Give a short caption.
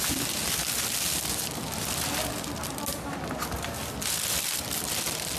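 Thin plastic wrapping bag rustling and crinkling as hands pull it off a boxed microwave oven.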